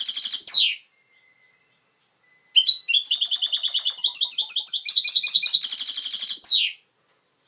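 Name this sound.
goldfinch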